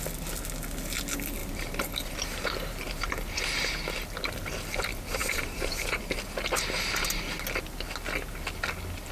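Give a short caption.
Close-up eating sounds: a person biting into and chewing a battered corn dog, with many small sharp mouth clicks and bites.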